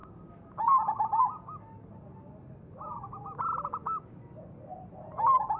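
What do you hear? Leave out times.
Zebra doves (perkutut) cooing.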